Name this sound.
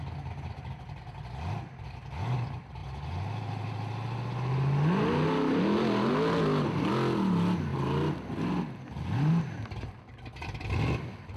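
buggy engine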